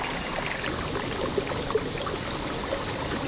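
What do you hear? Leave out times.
Water rushing and swirling down a floor drain in a steady stream as the cleared drain empties the flood.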